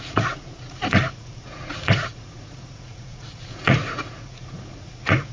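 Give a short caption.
Böker Outdoor Cuisine III santoku knife slicing button mushrooms, the blade knocking down onto a wooden end-grain cutting board: four separate cuts.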